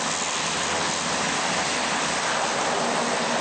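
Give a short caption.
Twin turboprop engines of a Dornier 228 running steadily and loudly, propellers turning, as the plane turns on the runway and holds at the threshold before its take-off roll.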